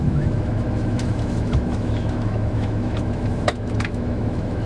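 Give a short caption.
Ride noise heard from inside a moving vehicle: a steady low engine and road rumble with a hum that shifts in pitch now and then, and scattered small clicks and rattles.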